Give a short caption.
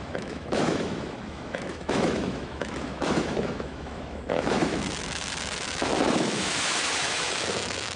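A 50-shot, 1-inch-calibre firework cake firing.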